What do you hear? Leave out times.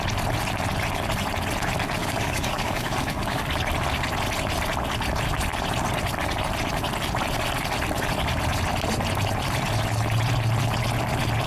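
Water in a plastic bucket boiling hard around fire-heated quartzite stones: a steady bubbling hiss with many scattered small pops.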